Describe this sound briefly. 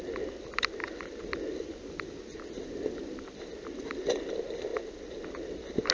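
Footsteps crunching and rustling through thick dry fallen leaves and brush, with scattered small clicks of twigs and gear.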